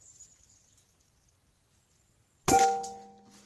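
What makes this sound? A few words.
air rifle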